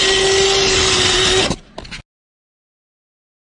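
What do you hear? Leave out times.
Scattered knocks and clatter of tools being handled.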